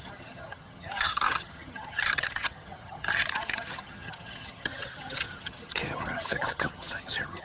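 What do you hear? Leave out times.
Spoon knife cutting into green walnut, hollowing a ladle bowl.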